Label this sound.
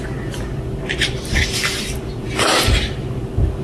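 breathing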